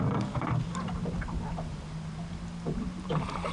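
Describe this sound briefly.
A boat's motor hums steadily, with scattered clicks and knocks from tackle and the hull, while an angler fights a hooked fish.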